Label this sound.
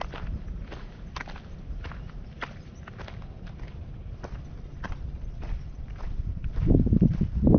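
footsteps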